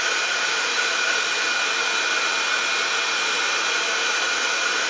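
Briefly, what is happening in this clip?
Embossing heat gun running steadily, a rush of blown air with a steady whine on top, heating embossing powder on a stamped image until it melts.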